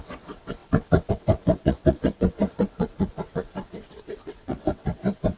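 A soft brush patting gold leaf down onto tacky gilding size in rapid, faint taps, about six a second, pressing the leaf onto the glue. There is a short pause about three and a half seconds in.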